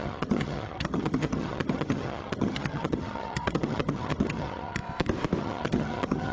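Fireworks display: aerial shells bursting in quick succession, an uneven volley of sharp bangs several a second over a continuous crackle.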